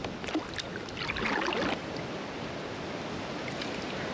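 Fishing kayak on a creek: steady water and wind noise, with a sharp knock about half a second in and a brief louder rush of noise around one and a half seconds in.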